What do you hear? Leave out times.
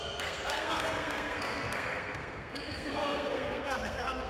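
Indoor basketball play: the ball bouncing on the court floor, sneakers squeaking in short high chirps, and players calling out, all echoing in a large hall.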